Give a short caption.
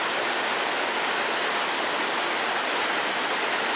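Shallow rocky stream flowing over stones close to the microphone: a steady, even rush of water with no change in level.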